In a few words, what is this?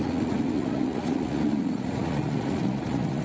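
boat engine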